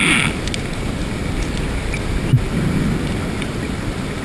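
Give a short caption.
Scuba diver's breathing underwater.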